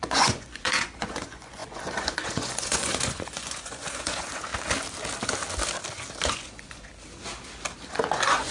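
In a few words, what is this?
card pack wrapper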